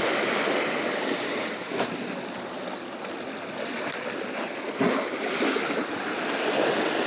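Sea surf washing against the rocks, a steady rush of water. A sharp click about four seconds in and a knock just after it stand out over the wash.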